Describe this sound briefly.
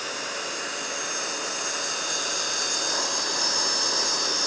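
Circular saw with a small diamond-rimmed blade cutting through a marble-look shower wall panel, together with a blower aimed at the cut.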